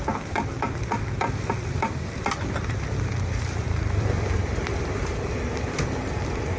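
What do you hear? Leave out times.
Two metal spatulas striking and scraping a large iron pan, chopping scrambled egg among the noodles for pad Thai.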